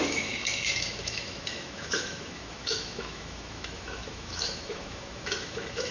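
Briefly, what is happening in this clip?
Close-miked mouth sounds of eating crispy fried chicken: irregular crunches, clicks and lip smacks while chewing.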